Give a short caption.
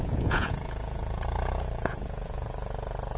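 Quad ATV engine running steadily at low revs.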